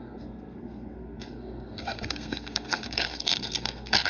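Baseball card pack wrapper being torn open by hand. After a quiet moment it starts about halfway in as a dense run of sharp, irregular crinkling and crackling.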